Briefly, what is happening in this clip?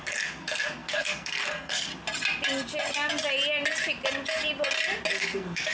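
Steel spoon knocking and scraping against a stainless steel bowl as thick curd is worked out of it into a steel pot.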